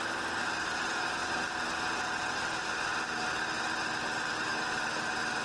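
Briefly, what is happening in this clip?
Honda Odyssey FL350R buggy's single-cylinder four-stroke engine running steadily under way, its pitch and loudness nearly constant throughout.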